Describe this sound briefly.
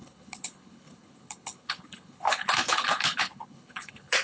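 Computer keyboard typing.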